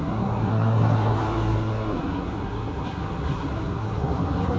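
Battered banana pieces sizzling and bubbling in hot oil in a large aluminium wok as more pieces are dropped in. A steady low rumble runs underneath, louder during the first two seconds.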